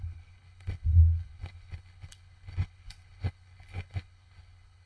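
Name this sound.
clicks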